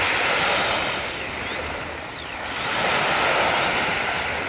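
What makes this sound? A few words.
surf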